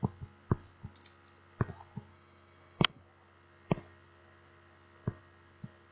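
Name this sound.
clicks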